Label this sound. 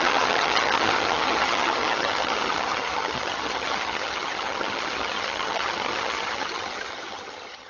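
water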